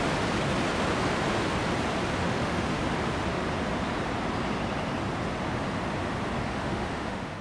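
Steady, even hiss with no other sound in it. It fades out shortly before the end.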